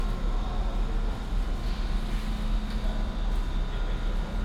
新竹轉運站, Hsinchu City - At the bus transfer station
At the bus transfer station, Traffic sound
Hsinchu City, Taiwan, April 2017